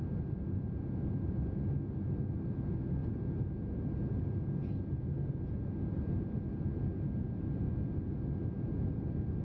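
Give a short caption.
Cabin noise inside a Boeing 767-300 airliner on approach with its flaps extended: a steady rumble of engines and rushing air, with a thin steady whine above it.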